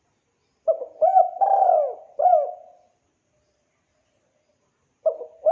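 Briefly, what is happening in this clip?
Spotted dove cooing.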